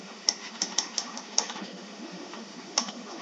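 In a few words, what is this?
stylus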